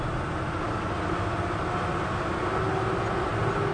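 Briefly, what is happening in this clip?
Bus engine running and road noise, heard from inside the cabin as the bus drives along; a steady rumble and hiss throughout.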